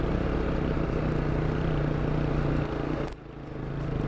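BMW G310GS's single-cylinder engine running at low speed under load on a rough rocky track; the sound dips sharply for a moment about three seconds in and then builds again.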